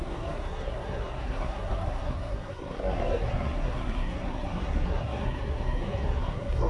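Buses and traffic: a steady low engine rumble, with a brief louder sound about two and a half seconds in and a sharp knock near the end.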